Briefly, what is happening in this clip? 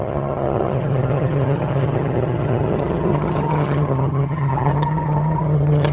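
Alfa Romeo Milano's 3.5-litre engine heard on board at speed on track.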